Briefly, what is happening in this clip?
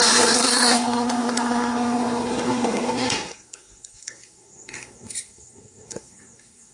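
Drill press motor running with a steady hum.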